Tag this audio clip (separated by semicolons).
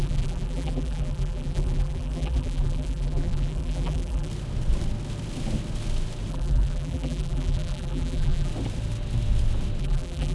car; city; driving; field; inside; noise; raining; street; traffic; windshield; wiper